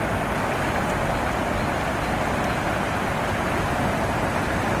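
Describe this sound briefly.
Water spilling over a low concrete step into a moat.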